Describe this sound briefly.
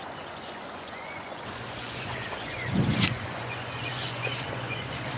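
Shallow river water running steadily.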